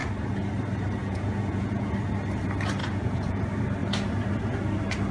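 Supermarket background noise: a steady low machine hum with a few sharp clicks scattered through it.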